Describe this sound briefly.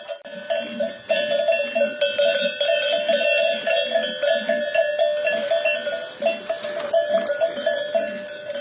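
Cowbells on grazing cattle clanking continuously, a rapid ringing metallic jangle.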